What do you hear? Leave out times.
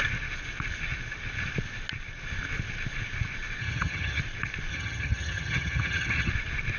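Full-suspension mountain bike ridden fast over a leaf-covered dirt trail, heard from a camera carried on the bike or rider: a steady rumble and rattle of tyres and frame over rough ground, with wind on the microphone and frequent small knocks and clicks.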